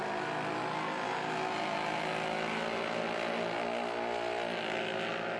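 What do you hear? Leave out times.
ATV engines running hard at full throttle in a side-by-side drag race.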